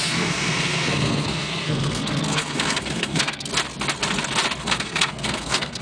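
Rushing air and a low rumble in a glider's cockpit. From about two seconds in, a fast, irregular rattle of knocks joins it.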